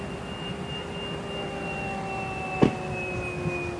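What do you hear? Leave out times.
Electric motor and propeller of a Parkzone P-47 Thunderbolt RC plane fitted with a 1250kv motor, whining steadily in flight overhead; the pitch rises a little.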